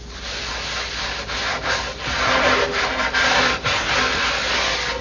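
Cloth rag wiping naphtha across a bare, sanded solid-mahogany tabletop: a run of soft, uneven rubbing strokes.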